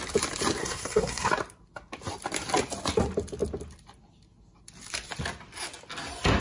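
Crinkling and rustling of a packet of seafood breading mix being pulled off a pantry shelf and handled, in several bouts, with a single sharp knock about six and a half seconds in.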